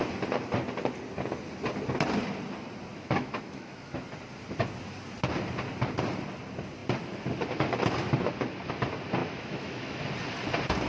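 Fireworks display: many aerial shells bursting at once, making a continuous crackling rumble with sharper bangs standing out irregularly.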